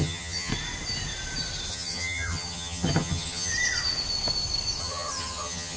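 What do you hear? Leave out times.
Several small birds singing and calling, with repeated trills and short falling whistles, over a steady high insect drone.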